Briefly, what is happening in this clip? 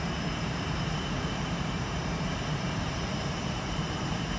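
Blue Angels F/A-18 Hornet jet engines running at ground idle: a steady, loud whine with a high tone over a low rumble, unchanging throughout.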